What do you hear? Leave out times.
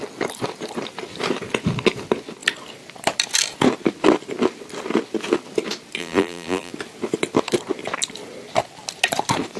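Close-miked biting and chewing of crumbly chalk lumps: irregular soft crunches and crackles as the pieces break between the teeth.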